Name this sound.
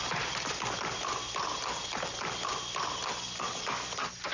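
horse hooves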